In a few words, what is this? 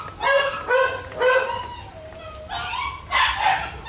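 dog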